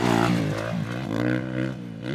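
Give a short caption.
Motocross dirt bike engine being ridden hard around a track, revving up and dropping off the throttle over and over.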